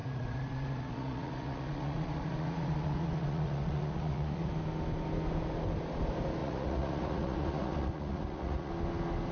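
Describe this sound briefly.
Boat's outboard motor accelerating.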